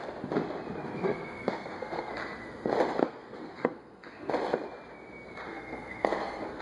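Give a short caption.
Fireworks and firecrackers going off: many sharp bangs and pops, some in quick clusters.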